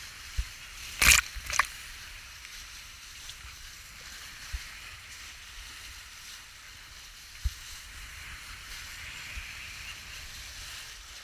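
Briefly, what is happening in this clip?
A kiteboard planing fast over choppy water: a steady hiss of spray and rushing water, with wind buffeting the microphone and scattered low thumps as the board hits the chop.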